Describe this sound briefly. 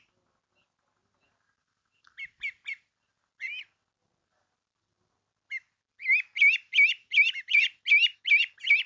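Ducklings peeping: short, high, upward-sliding chirps in scattered runs.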